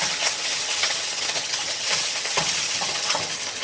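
Fried rice with egg sizzling in a hot stainless steel frying pan, with a wooden spatula scraping and clicking against the pan as the rice is stirred and broken up; a sharper click about three seconds in.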